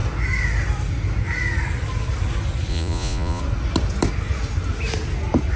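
A crow cawing three times: single arched calls about half a second in, a second later, and again near the end. In between come a few sharp clicks, the loudest about three-quarters of the way through.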